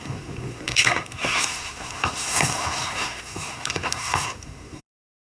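Close-up handling of a paperback book's pages: soft paper rustling with a few sharp taps and clicks, the loudest about half a second in.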